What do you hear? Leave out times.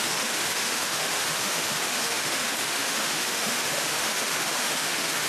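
Small mountain brook running over rocks: a steady, even rush of water.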